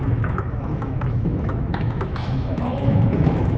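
Table tennis rally: the celluloid ball clicking sharply off paddles and table at irregular intervals, echoing in a large gym hall, over a murmur of voices.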